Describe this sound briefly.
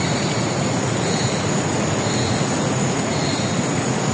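Steady high-pitched drone of insects in a forest.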